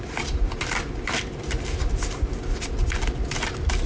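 Tarot cards being shuffled by hand: a series of short, crisp card riffles at an uneven pace.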